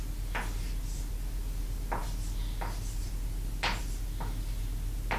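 Chalk tapping and scraping on a blackboard while a formula is written: about seven short, sharp strokes, the loudest about three and a half seconds in.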